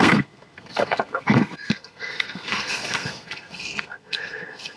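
Caver breathing hard in short breaths while crawling through a tight rock squeeze, with scrapes and knocks of the suit and gear against the rock, loudest right at the start.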